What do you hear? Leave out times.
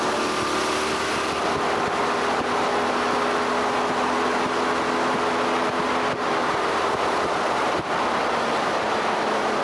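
Boat outboard motor running at speed, with water and wind rushing past the hull.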